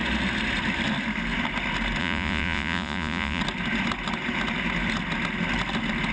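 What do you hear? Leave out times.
ATV engine running steadily as the quad rides across sand, with a constant rush of wind noise on the microphone.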